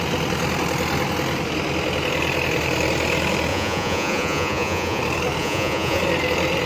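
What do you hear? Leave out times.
Diesel farm tractor engines running steadily under heavy load as two tractors pull against each other on a tow rope.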